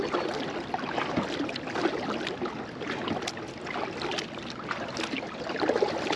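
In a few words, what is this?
kayak paddling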